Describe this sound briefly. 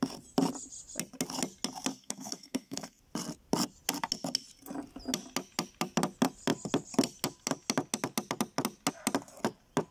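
Small hammers tapping steel chisels into a plaster fossil-dig block.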